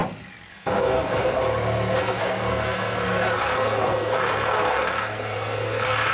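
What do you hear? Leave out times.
Sawzall reciprocating saw cutting through the Miata's sheet-steel floorpan, the blade rasping steadily through the metal.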